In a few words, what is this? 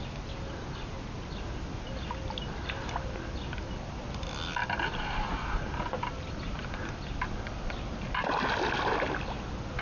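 water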